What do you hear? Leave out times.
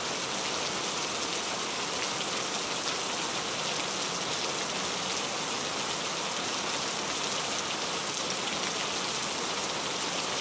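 Steady rainfall: an even hiss of falling rain, with a few louder single drops ticking through it.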